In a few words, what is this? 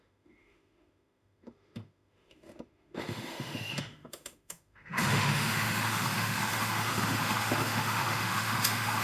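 food processor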